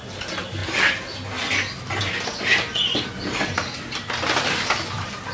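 Irregular wet scraping and slapping as slippery stinging catfish are handled and pushed about on a woven bamboo mat, a stroke every second or so.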